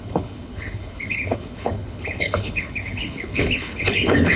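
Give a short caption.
Duckling peeping.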